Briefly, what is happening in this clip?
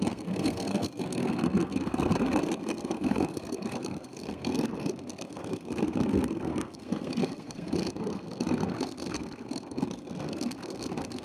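Mountain bike riding over a rough dirt and gravel road, heard from a camera on the handlebar: continuous rumbling and jittery rattling that rises and falls in uneven surges.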